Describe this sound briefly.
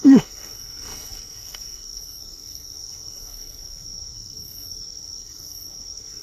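A night insect singing a steady, unbroken high-pitched trill.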